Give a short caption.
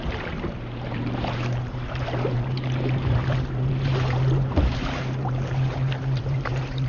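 Kayak paddles dipping and splashing in the water.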